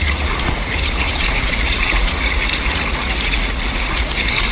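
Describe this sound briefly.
Water rushing along a surf ski's hull and splashing off the paddle blades as it is paddled, with a steady low rumble of wind on the microphone underneath.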